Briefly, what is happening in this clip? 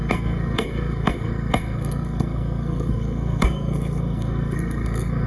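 Hatchet chopping into a timber block on a wooden stump: sharp, irregular strikes, some in quick runs of two or three with pauses between, over a steady low hum.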